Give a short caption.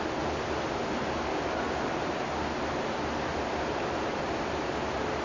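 Steady rushing hiss of aquarium aeration and water flow, with air bubbling through the tank.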